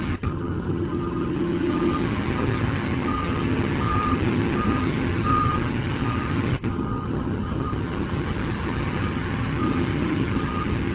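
Boeing 737-800's CFM56 jet engines running at taxi power: a steady rumble and hiss. Over it a vehicle's reversing alarm beeps about twice a second and stops near the end.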